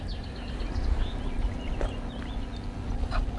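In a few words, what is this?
man's voice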